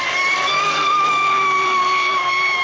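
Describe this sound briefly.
Brushless electric motor and propeller drive of a fast radio-controlled racing catamaran whining at speed.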